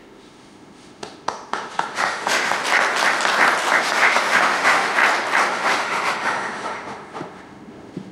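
A small audience applauding. A few scattered claps about a second in build into steady clapping, which thins out and dies away near the end.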